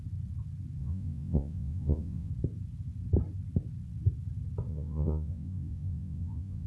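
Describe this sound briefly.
Slime being squeezed and kneaded in the hands, giving irregular soft pops and clicks.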